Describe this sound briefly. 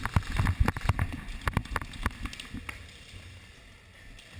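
Airsoft gunfire.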